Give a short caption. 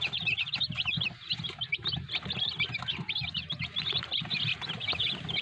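A brood of newly hatched chicks peeping nonstop, many short high chirps overlapping into a dense chorus.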